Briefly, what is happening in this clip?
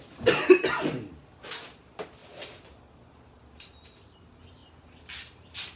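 Metal knocks and a short clatter of parts being handled while a mini chopper's front fork is fitted.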